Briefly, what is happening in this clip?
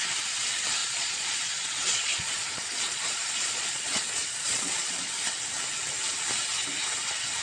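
Masala paste sizzling in hot oil in a nonstick kadai, a steady hiss.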